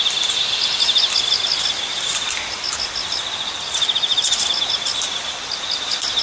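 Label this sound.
insect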